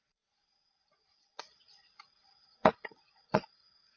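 Four irregular sharp knocks of food being prepared on a wooden stump, the loudest near the end, over insects singing two steady high tones.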